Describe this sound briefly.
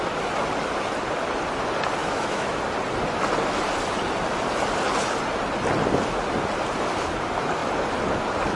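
Fast river current rushing over rocky rapids, a steady noise of water, with wind gusting on the microphone now and then.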